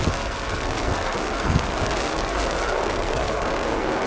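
Jet engines of a United Airlines Boeing 787-8 on departure, a steady rushing roar, with a few soft gusts of wind on the microphone.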